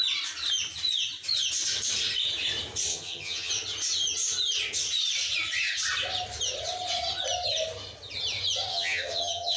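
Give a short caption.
Brood of chicks peeping continuously in rapid, high-pitched chirps. A few lower, drawn-out calls rise and fall beneath them.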